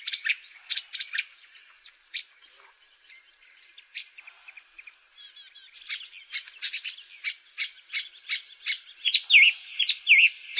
Unnamed Road, Colomieu, France - printemps dans le Bugey, coucher du jour
Dans le décors du film "l'enfant des marais"
Tascam DAP-1 Micro Télingua, Samplitude 5.1